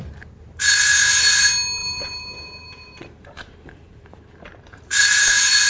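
Electric doorbell rung twice, about four seconds apart; each ring is a bright bell sound lasting about a second, followed by a short fading ring.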